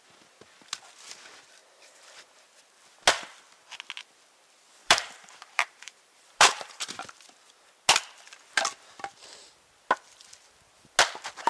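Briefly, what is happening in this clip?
Axe splitting firewood on a chopping block.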